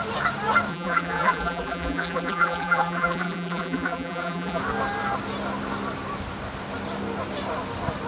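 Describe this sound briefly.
Waterfowl calling.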